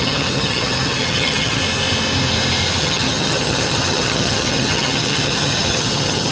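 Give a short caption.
Electric motor of a homemade wood lathe running steadily, turning the spindle and faceplate: an even hum with a whirring hiss.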